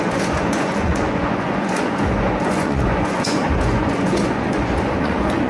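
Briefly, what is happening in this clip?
Light plastic clicks of a 3x3 Rubik's cube being turned layer by layer, scattered irregularly.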